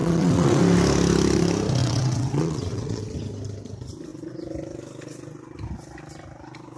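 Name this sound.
vehicle engine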